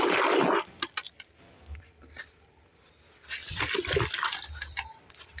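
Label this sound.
hand washing laundry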